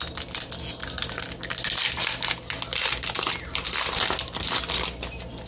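Foil wrapper of a Pokémon booster pack crinkling and tearing as it is opened by hand, in rapid crackles that die down about four and a half seconds in once the cards are out.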